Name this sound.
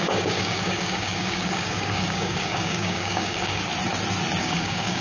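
frying food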